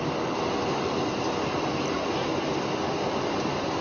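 Steady cabin noise inside a Boeing 737-300 on final approach with flaps extended: its engines and the air rushing past the airframe, heard from a seat over the wing, with a faint steady hum.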